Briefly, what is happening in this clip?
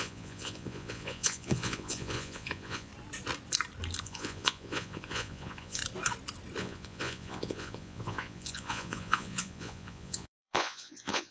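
Matcha-powdered ice being bitten and chewed close to the mouth: a dense, irregular run of sharp crunches.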